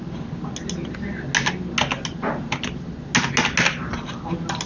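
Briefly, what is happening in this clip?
Typing on a computer keyboard: a quick, irregular run of key clicks.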